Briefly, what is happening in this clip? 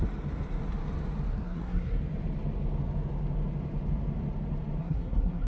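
Road noise heard from inside a moving car: a steady low rumble of engine and tyres.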